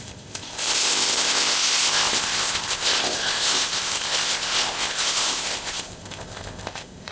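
Thin plastic carrier bag rustling and crinkling for about five seconds as takeout containers are pulled out of it, then quieter handling with one sharp click near the end.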